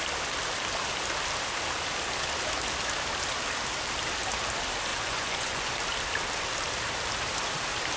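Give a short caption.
Recorded rain falling steadily: an even hiss of many drops, with small scattered drop ticks.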